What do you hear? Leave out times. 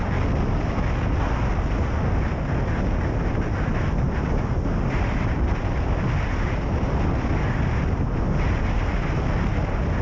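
Wind buffeting the microphone of a camera carried on a moving kite landboarder: a loud, steady rush with no letting up.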